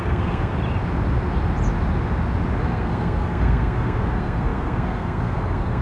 VEHMisc glass recycling truck 2022-07-04 TK SASSMKH8020
A glass recycling truck arrives, dumps a lot of glass into the truck, and then pulls away.
Microphones: Sennheiser MKH 8020 in SASS
Recorder: Zaxcom Maaxx